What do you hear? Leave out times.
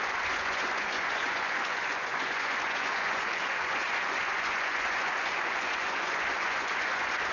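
Theatre audience applauding, a steady, even stream of many hands clapping.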